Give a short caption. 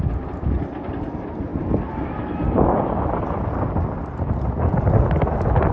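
Roller coaster trains running on an RMC hybrid coaster's steel track, a continuous rumble with scattered sharp knocks.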